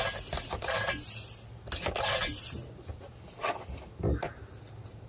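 Irregular rubbing, shuffling and clicking as a rubber hose and a hand-operated vacuum oil-extraction pump are handled.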